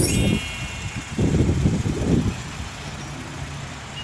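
Outdoor traffic ambience: wind rumbling on the microphone in two gusts, the first at the start and the second about one and a half seconds in, over a steady low vehicle hum.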